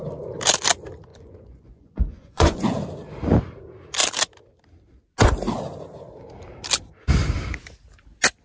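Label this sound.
gunshots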